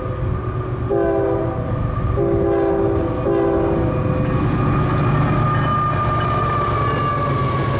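Freight locomotive's multi-chime air horn sounding four blasts, a short one and then three longer ones, over the steady rumble of a passing train. Toward the end a high tone from the train slowly falls in pitch.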